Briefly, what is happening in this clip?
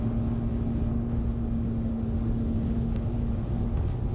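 Bass boat's outboard motor running at high cruising speed with a steady pitch, the hull rushing and slapping through choppy water.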